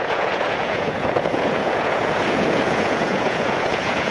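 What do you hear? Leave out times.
DB class 111 electric locomotive hauling double-deck coaches on an electrified main line, passing at speed.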